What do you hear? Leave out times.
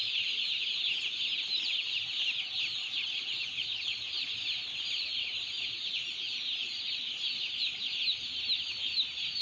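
A large flock of day-old chicks peeping continuously, hundreds of high chirps overlapping into a dense chorus.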